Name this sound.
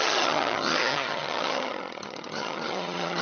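chainsaw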